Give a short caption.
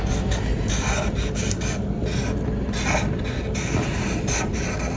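Sharpie permanent marker drawing on paper: soft scratchy rubs and squeaks as lines are stroked on, coming in irregular short strokes.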